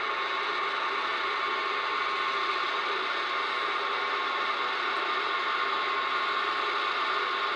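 CB radio receiver hissing steadily through its speaker on an empty channel, with a thin steady whistle in the static.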